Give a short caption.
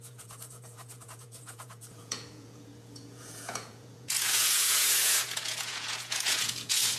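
Silicone spatula stirring rolled oats and walnuts in a stainless steel bowl: many soft, quick scraping and rustling strokes as the dry mix is tossed.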